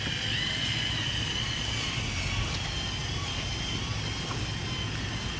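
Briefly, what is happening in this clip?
Small electric gear motors of a homemade RC tractor whining as it drives through loose sand and pushes it with its front blade.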